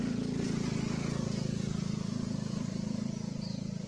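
Small engine running steadily, a low, even hum with a fast pulse in it. A short high chirp sounds near the end.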